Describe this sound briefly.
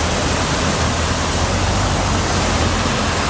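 Fast-flowing flash floodwater rushing down a street in a torrent.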